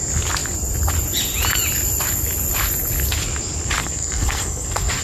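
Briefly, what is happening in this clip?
Footsteps on a gravel road at a steady walking pace, over a continuous high-pitched insect drone.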